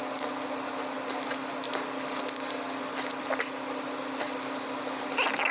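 3M 300LSE adhesive backing liner being peeled by hand off a thin plastic sensor film: faint crinkling and small sticky ticks, with a louder rustle near the end.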